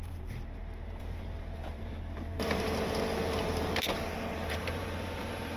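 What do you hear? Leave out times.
Grey Dodge Ram pickup's engine idling with a steady low hum.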